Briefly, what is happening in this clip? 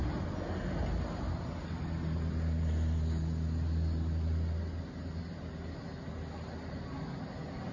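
Passing motor traffic.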